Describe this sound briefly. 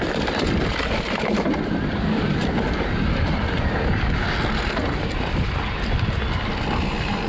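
Mountain bike riding along a dirt trail: a steady rush of wind on the microphone with tyre rumble and frame rattle over the ground.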